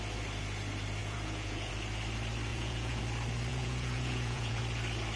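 Kubota MU4501 tractor's four-cylinder diesel engine running at a steady speed as the tractor drives through a flooded, muddy field.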